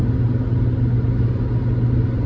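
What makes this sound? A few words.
hum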